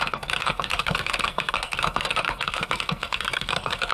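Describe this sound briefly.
Fast, continuous typing on a custom 60% mechanical keyboard: brand-new, unlubed stock NovelKeys Cream linear switches on a brass plate in a foam-filled aluminium case, with Cherry-profile keycaps. Rapid keystrokes with a few brief pauses.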